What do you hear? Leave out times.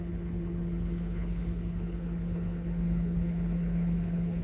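A steady, low mechanical hum at one unchanging pitch over a low rumble, like a motor or engine running without change.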